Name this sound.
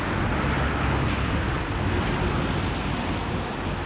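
excavator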